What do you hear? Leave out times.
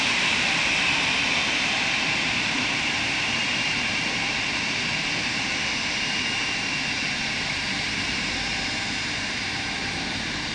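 Airbus A319 jet engines running at idle as the airliner taxis in: a steady high whine over a rushing roar that slowly grows quieter.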